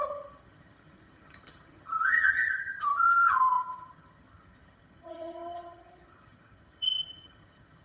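African grey parrot whistling: a string of separate short whistled notes, some gliding up and down, a lower held note in the middle and a brief high pip, followed by a sharp click near the end.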